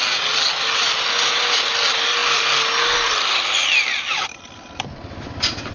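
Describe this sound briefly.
Electric angle grinder running at steady speed, its abrasive sanding disc grinding the rust and scale off a steel axe head: a steady motor whine under a harsh rasp of disc on metal.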